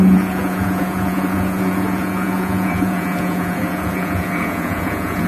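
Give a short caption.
Inalsa Fiesta mixer grinder running, grinding roasted lentils and whole spices in its steel jar into a dry powder.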